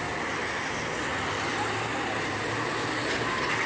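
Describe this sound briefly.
Several school buses racing together around a figure-eight track.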